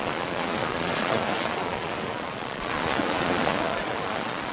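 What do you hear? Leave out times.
Small ocean waves breaking and washing up onto a sandy beach.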